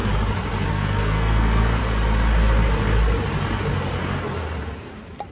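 Long-tail boat engine running steadily under way, with a dense rush of noise. It swells a little about one and a half to two and a half seconds in, then fades out near the end. A couple of short clicks follow.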